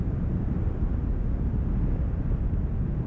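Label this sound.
wind noise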